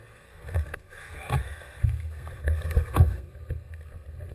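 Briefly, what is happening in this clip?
Wind rumbling on a handlebar-mounted action camera's microphone as a bicycle rolls slowly over grass.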